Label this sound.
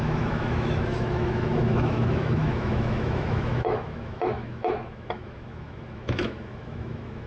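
metal pin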